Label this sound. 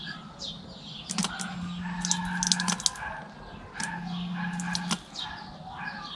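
water pump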